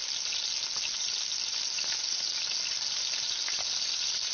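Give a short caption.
Salted beef, onions and tomatoes sizzling in a hot pot on the stove, a steady hiss with scattered small crackles.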